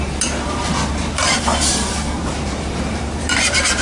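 Steel spatulas clacking and scraping on a flat iron teppan griddle as a thin crepe is folded. There is a sharp clack about a third of the way in and a quick run of scrapes near the end, over a steady low hum.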